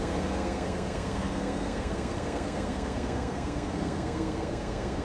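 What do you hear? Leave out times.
Kintetsu 8600-series electric train standing at an underground station platform, its onboard equipment humming steadily.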